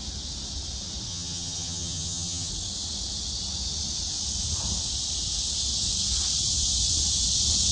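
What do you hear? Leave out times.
A dense insect chorus.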